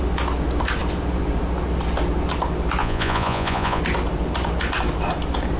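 Typing on a computer keyboard: irregular runs of keystroke clicks. A steady low hum runs underneath.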